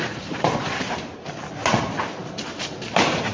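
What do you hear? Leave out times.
Badminton rackets striking a shuttlecock in a fast doubles rally.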